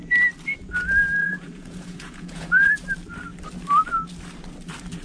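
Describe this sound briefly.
A person whistling a few short phrases of clear notes with small slides in pitch, over the sound of footsteps.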